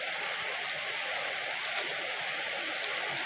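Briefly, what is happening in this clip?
Heavy rain falling steadily onto a flooded paved street, the drops splashing into standing water.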